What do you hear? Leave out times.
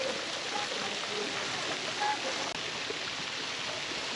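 Silence.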